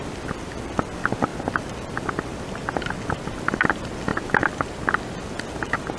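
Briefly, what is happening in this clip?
Irregular sharp clicks and crackles heard underwater.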